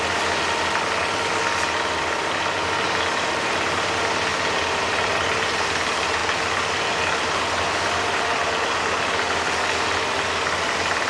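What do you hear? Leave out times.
Heavy diesel construction machinery running steadily with an unbroken engine drone. The machines in use are a rotary drilling rig and a tracked loader.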